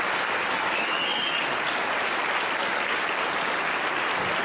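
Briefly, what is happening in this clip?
Audience applauding, a dense steady clapping that keeps up without a break.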